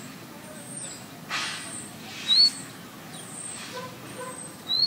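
Caged songbird, the Guyanese cage bird called a "fire red", giving short rising whistles: one about two and a half seconds in and two close together near the end. A brief soft hiss comes a little before one and a half seconds in.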